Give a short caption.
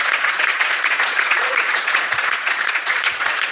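An audience applauding.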